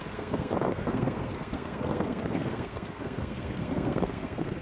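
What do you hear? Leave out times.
Wind buffeting the microphone of a camera moving along with a bicycle ride, a loud continuous rumble with irregular crackles, mixed with tyre and road noise.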